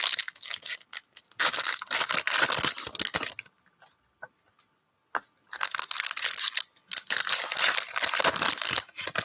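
Shiny foil trading card pack wrappers being torn open and crinkled by hand, in two long spells of crackling with a short lull between them.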